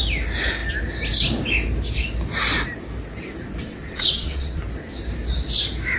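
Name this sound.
birds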